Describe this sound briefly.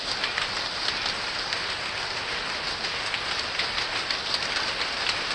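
Many power looms running together in a weaving shed, a dense, steady clatter of many machines at once.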